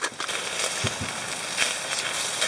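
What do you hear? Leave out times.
Salted beef tongue sizzling and crackling over flaming charcoal on a shichirin grill, with many sharp pops and the clicks of metal tongs against the wire mesh.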